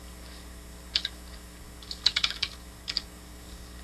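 Computer keyboard keystrokes: a single click about a second in, a quick run of several keystrokes a little after two seconds, and a couple more just after three seconds, over a faint steady low hum.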